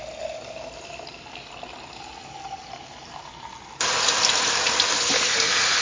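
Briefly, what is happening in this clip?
Liquid poured into a glass jar, with a tone rising in pitch as the jar fills.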